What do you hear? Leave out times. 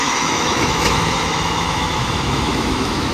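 Interstate traffic with heavy trucks passing one after another.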